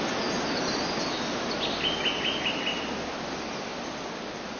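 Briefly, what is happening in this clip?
Summer woodland ambience.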